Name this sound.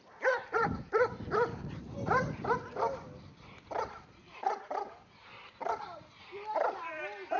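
dog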